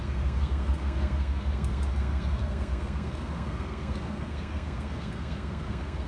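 Outdoor background: a steady low hum with a few faint, short high chirps scattered through it.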